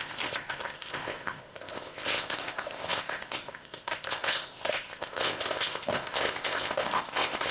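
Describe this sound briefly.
Paper microwave popcorn bag crinkling and rustling as it is handled and pulled open, in irregular bursts.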